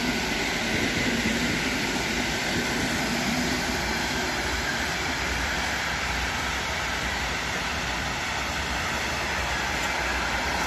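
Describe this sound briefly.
Freight train of rail tank wagons rolling past at speed: a steady rumble and rattle of wheels on rail.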